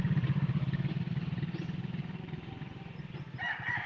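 Small motorcycle engine running and fading as it rides away. About three and a half seconds in, a drawn-out high call rises over it.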